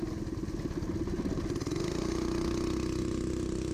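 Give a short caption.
Small single-cylinder engine of a Coleman CT200U-EX mini bike running under load as it is ridden.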